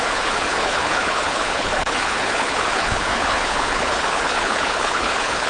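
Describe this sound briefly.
Whitewater river rapids rushing over rocks: a steady, even rush of turbulent water.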